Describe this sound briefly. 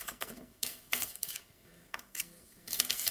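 A metal spoon scraping and tapping a damp, crumbly borax and washing-soda paste out of a plastic tub and pressing it into a plastic ice cube tray: irregular clicks and scrapes.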